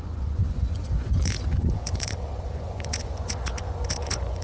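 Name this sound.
chain leash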